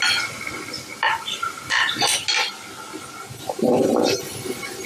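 Wooden spoon knocking and scraping in a skillet as meat and mushrooms are stirred, a handful of sharp clacks. About four seconds in, a rustling clatter as sliced onions are slid off a cutting board into the pan.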